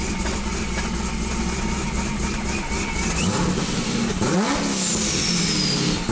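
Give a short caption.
Supercharged LS3 V8 with an aftermarket cam idling.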